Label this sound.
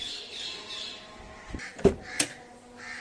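bird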